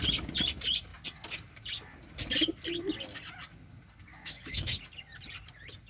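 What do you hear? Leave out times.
Pigeons flapping their wings in short bursts, with lovebirds chirping again and again in the background.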